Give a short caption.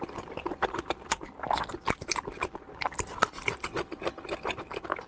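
Close-miked eating sounds with many small wet clicks.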